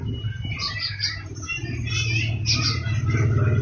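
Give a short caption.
Birds chirping in the background over a low steady hum.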